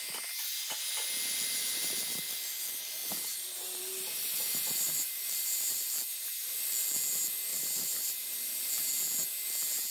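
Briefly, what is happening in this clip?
Angle grinder with an abrasive disc grinding the splined shaft of a truck differential pinion turning in a lathe: a steady high-pitched hissing grind.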